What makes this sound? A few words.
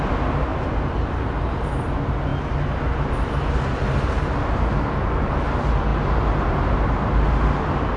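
ambient noise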